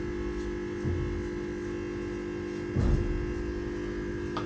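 Steady electrical hum made of several constant tones. Two soft low thumps about a second and three seconds in, as hands press the pastry on the counter.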